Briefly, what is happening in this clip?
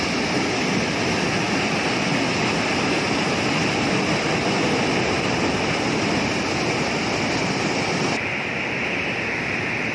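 Fast floodwater rushing and churning over concrete and spilling over a river weir: a loud, steady rush.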